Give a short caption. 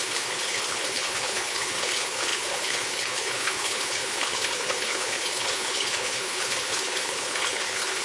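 Steady rush and splash of a small rocky jungle stream running over stones.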